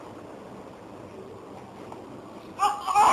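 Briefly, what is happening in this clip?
Newborn baby crying: a cry breaks off.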